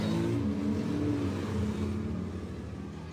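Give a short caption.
A motor vehicle's engine running nearby, its pitch rising and falling as it revs.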